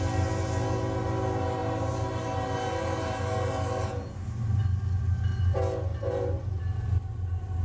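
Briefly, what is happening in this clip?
Union Pacific diesel freight locomotives passing close by, their engines giving a deep steady rumble.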